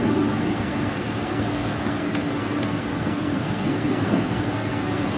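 A steady machine-like hum holding one constant pitch over an even rushing noise, with a few faint light clicks.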